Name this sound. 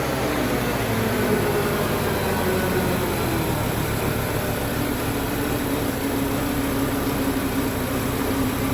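car engine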